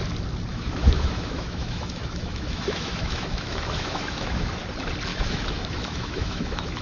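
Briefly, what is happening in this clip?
Wind buffeting the microphone over sea waves washing against the shore, a steady noisy rush.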